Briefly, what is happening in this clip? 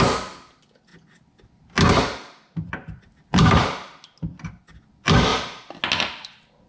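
Irregular thunks, knocks and clinks of hand tools being handled against metal and set down while working under a car.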